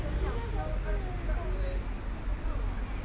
中山區大直里, Taipei City - Walking across different streets
Walking across different streets
Binaural recordings, Please turn up the volume a little
Zoom H4n+ Soundman OKM II
Taipei City, Taiwan, 16 February, ~18:00